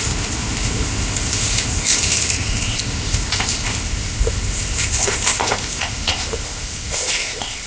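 Scattered small clicks and rustles of a control cable in its plastic wrap being handled and fitted by gloved hands, over a steady low rumble and hiss.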